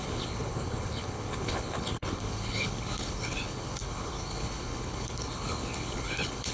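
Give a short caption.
Forest ambience.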